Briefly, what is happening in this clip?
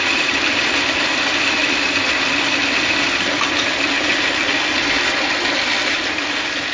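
Metal lathe running while it cuts off a turned metal plug.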